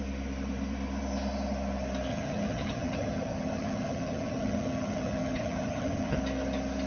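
Hyundai R80-7 mini excavator's diesel engine running steadily while the machine works its arm and bucket, with a higher whine that swells in the middle and fades near the end.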